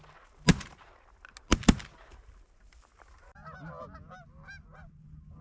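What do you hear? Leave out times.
Five shotgun blasts in quick succession, the last two close together, fired at geese. After a cut, a flock of Canada geese honks over and over.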